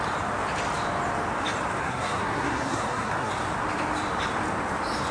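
Small birds chirping in short, scattered calls, several a second, over a steady background hiss.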